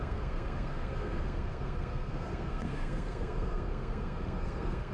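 Airbus A380 cabin noise while taxiing after landing: a steady low rumble with a faint, thin, steady whine over it, and one sharp click about three seconds in.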